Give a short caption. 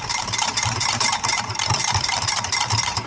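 A wire whisk beating instant coffee, sugar and hot water by hand in a glass bowl. The strokes are rapid and even, the wires click against the glass, and the bowl rings faintly.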